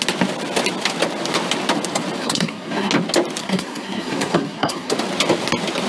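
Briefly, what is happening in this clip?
Hailstones hitting a car's body: a dense, irregular run of sharp hits on the metal.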